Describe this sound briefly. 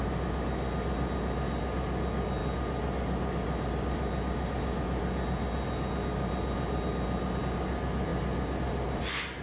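Stationary NJ Transit passenger train running at the platform.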